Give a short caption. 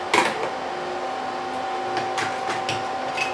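Screwdriver and metal heat-sink parts clicking and knocking as server CPU heat sinks are unscrewed and lifted out: about half a dozen sharp knocks spread out, with a steady whine from running equipment underneath.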